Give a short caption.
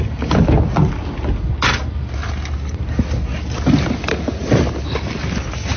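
Rear passenger door of an SUV being unlatched and swung open.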